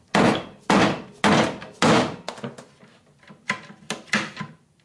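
Dead blow mallet striking a wooden cabinet panel: four heavy thuds about half a second apart, then several lighter taps. The blows are knocking apart a stuck glued joint in the cabinet.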